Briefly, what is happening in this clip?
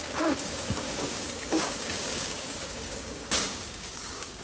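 Leaves and twigs rustling and snapping as someone climbs through a leafy tree.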